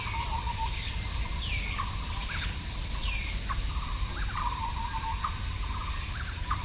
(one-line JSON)
{"title": "十六份產業道路, Hengshan Township - Morning in the mountains", "date": "2017-09-12 07:46:00", "description": "birds sound, Morning in the mountains, Insects sound, Cicadas sound, Binaural recordings, Sony PCM D100+ Soundman OKM II", "latitude": "24.75", "longitude": "121.16", "altitude": "227", "timezone": "Asia/Taipei"}